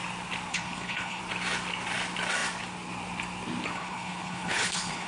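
Close-up chewing and mouth sounds of someone eating, with scattered light clicks as wooden chopsticks pick food from a foam takeout box, over a steady low hum.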